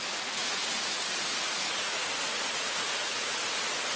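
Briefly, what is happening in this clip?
Mountain stream rushing and splashing over rocks, a steady, unbroken wash of water noise.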